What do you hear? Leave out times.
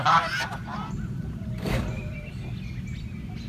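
Geese honking.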